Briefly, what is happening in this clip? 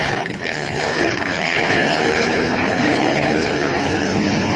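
Several motocross bike engines racing together, their pitch repeatedly rising and falling as riders work the throttle and shift.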